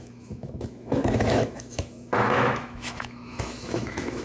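Cardboard shipping box being opened by hand: a sharp knock at the start, then several short scratchy bursts of packing tape being cut and torn off the flaps.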